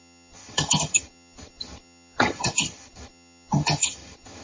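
Computer mouse clicks: three short clusters of two or three sharp clicks, about a second and a half apart, with near silence between them.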